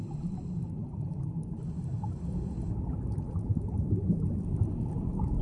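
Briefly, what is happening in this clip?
Underwater scuba breathing.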